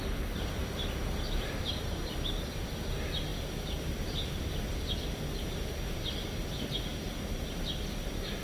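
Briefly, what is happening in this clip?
Steady low rumble of wind buffeting the microphone and tyre noise from a bicycle rolling along a city street.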